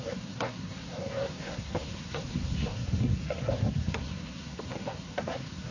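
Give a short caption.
A spatula stirring and scraping a frying pan of chilli sizzling in oil, with frequent short clicks of the spatula against the pan.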